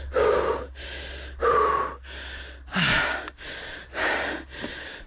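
Heavy, fast panting of a mountain biker out of breath after a hard climb, his heart rate near its peak: gasping breaths about one every two-thirds of a second, every other one louder, with a brief falling voiced moan about two and a half seconds in.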